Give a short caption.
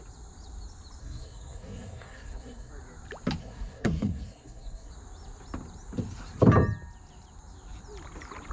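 Kayak paddling: paddle blades splashing through the water and the paddle now and then knocking against the plastic kayak.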